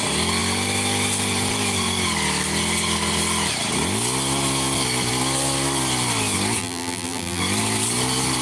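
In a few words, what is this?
earth auger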